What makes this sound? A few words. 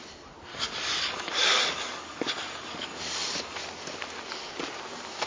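footsteps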